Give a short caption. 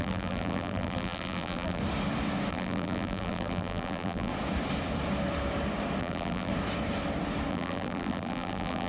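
Freight train of gondola wagons rolling away: a steady rumble of wheels on rails under the steady drone of the ChME3 diesel shunting locomotive hauling it, growing slightly fainter.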